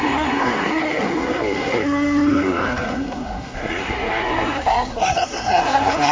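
Cattle mooing: one long, drawn-out moo for about three seconds, then a second, shorter moo about four seconds in.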